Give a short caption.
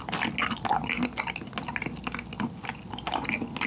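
Close-miked chewing of a mouthful of bubble tea pearls, tapioca and coconut jelly.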